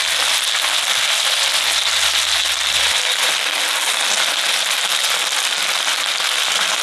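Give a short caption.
Diced onion sizzling in hot oil in a frying pan.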